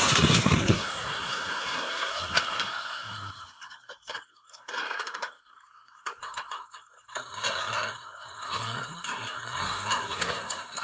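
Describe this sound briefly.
Kubota M6040 tractor's diesel engine running as it pulls a disc plough through the soil.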